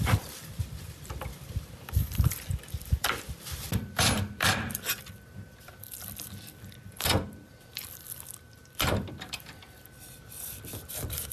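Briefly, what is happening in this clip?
Kitchen knife cutting a whole raw fish into steaks on a wooden cutting board: scattered sharp knocks as the blade strikes the board, with wet slicing and scraping between them.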